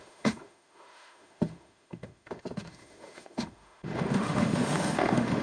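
Scattered light knocks and rattles from handling a landing net and setting its pole in a holder on an inflatable boat. About three and a half seconds in, a steady rush of wind and choppy water starts suddenly, with small clicks.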